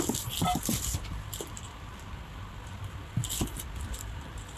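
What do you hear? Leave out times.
Soft handling sounds of a glass pot lid.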